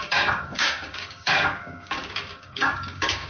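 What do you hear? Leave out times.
20-ton hydraulic shop press being hand-pumped.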